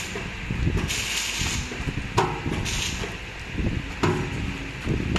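Plastic bag film rustling and crinkling as a bagged stack of diapers is handled, with irregular thumps and several sharp knocks against the steel table of a diaper packing machine, and a few short hissing bursts.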